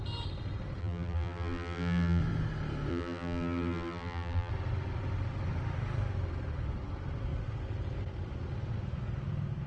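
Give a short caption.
Motorbike riding through town traffic: steady engine and road rumble.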